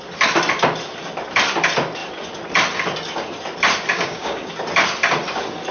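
Large leather forge bellows pumped by hand with its overhead lever, blowing the forge fire. There is a steady stroke about once a second, each a noisy rush with creaking.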